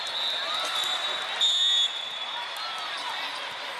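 Busy volleyball tournament hall: many voices, a ball bouncing and other small impacts from the courts. A referee's whistle blast of about half a second, a little after the middle, is the loudest sound.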